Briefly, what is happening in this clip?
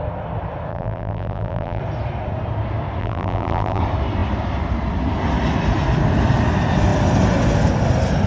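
Jet airliner passing low overhead on landing approach.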